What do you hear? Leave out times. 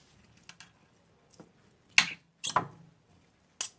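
Metal spoon and fork clinking against a glass baking dish while tossing chopped vegetables, in irregular sharp clinks, some in quick clusters.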